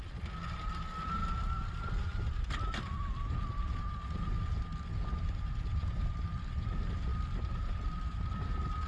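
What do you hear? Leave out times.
Dapu mid-drive electric bike motor whining steadily under full pedal assist.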